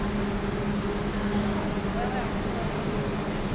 paris, rer station, noisy le grand mont d èst
in a subway station, waiting for train, the constant moor sound of a waiting train, train arrives
international cityscapes - social ambiences and topographic field recordings